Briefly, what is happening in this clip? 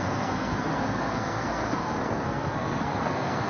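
Steady city street traffic noise: cars and vans running and moving past in slow, dense traffic.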